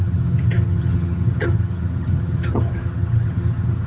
Taylor Creek Park, East York, ON, Canada - Sax with frogs
Went on a late-night walk up to the local creek with the intention of trying to play quiet saxophone sounds along with bullfrogs in a pond beside the recreational trail. Fortunately, I discovered a closer one than my intended destination which suited my purpose equally well. Since it was fairly near a main road bridge that spans the valley there is more traffic noise than I would've liked, but probably not much worse than my original site.
11 July, 22:00